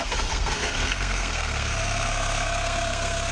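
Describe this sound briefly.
Toyota Hiace engine being started after its turbo kit replacement.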